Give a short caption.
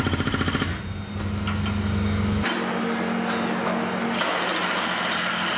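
Skid-steer-mounted hydraulic breaker hammering its chisel into a concrete floor slab to break it up: rapid, repeated blows over the skid steer's engine running.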